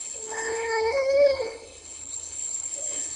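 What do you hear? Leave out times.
A toddler's voice.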